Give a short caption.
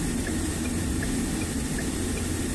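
Car driving on a highway: a steady low road and engine rumble that swells and fades.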